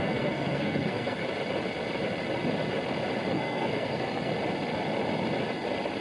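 Distant diesel multiple unit running as it approaches, a steady even engine noise with no sudden sounds.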